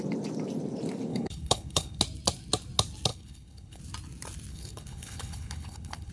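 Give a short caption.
Knife chopping scallions on a cutting board.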